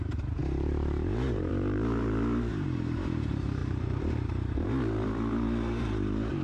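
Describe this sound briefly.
450 motocross bike's four-stroke engine revving up and dropping off again and again as it is ridden hard around the track, the pitch climbing through each burst of throttle and falling back as the rider shuts off, with some clatter and scraping.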